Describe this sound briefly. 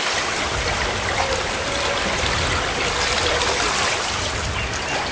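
Sea water rushing and splashing in a steady wash.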